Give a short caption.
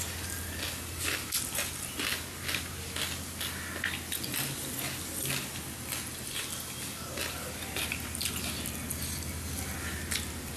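Close-up chewing and biting of a mouthful of rice and vegetables eaten by hand, with many small irregular wet mouth clicks and some crunch. A steady low hum runs underneath.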